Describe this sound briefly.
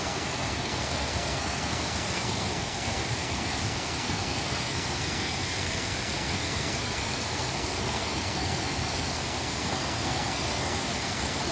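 Steady, unbroken rush of a rain-swollen river pouring down a waterfall.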